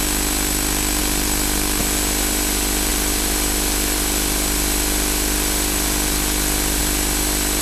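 Steady electrical hum and buzz with an even hiss and a faint thin high whine, the noise floor of a VHS tape recording with no programme sound on it.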